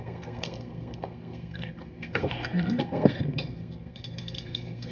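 Close-miked light clicks and clinks of bangle bracelets and a plastic spray bottle being handled, over steady gum chewing. A louder, short sound that bends in pitch comes about halfway through.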